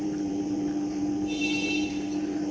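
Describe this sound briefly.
Steady low electrical hum.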